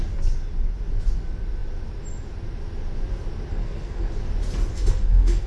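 Double-decker bus in motion, heard from inside the passenger cabin: a steady low engine and road rumble, with a few brief rattles.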